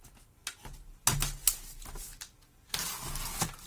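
A cardboard box being handled and opened by gloved hands: scattered clicks and knocks, a dull thump just over a second in, and a scraping rustle around three seconds in as the box's tape seal is broken.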